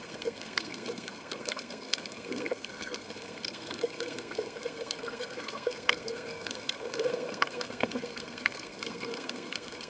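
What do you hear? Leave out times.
Underwater ambience picked up through a camera's underwater housing on a coral reef: steady water swishing and trickling, dotted with many scattered sharp clicks and crackles.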